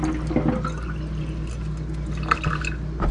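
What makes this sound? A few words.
faucet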